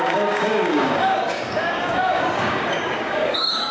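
Basketball game in a gymnasium: a ball bouncing on the hardwood and crowd voices throughout. Near the end a referee's whistle blows once, briefly.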